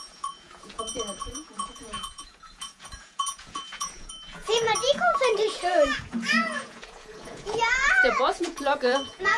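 Small metal bell on a cow's neck clanking with a ringing tone again and again as the cow moves. From about halfway, a child's voice calls out loudly in rising and falling tones over it.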